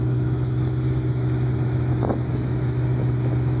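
Engine of a 1940 Ford Deluxe four-door sedan running at a low, steady idle as the car rolls slowly past, a deep even drone.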